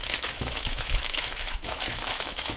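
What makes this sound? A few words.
plastic bag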